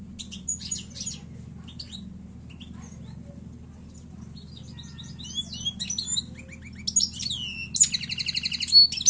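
European goldfinch singing: scattered twittering notes at first, building into a fuller run of quick sliding notes about halfway through, then a loud, fast buzzy trill over the last few seconds.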